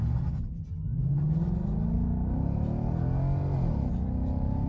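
Ford Mustang GT's 5.0-litre V8 with a Ford Performance exhaust, heard from inside the cabin, accelerating. Its note rises for about two seconds and then levels off.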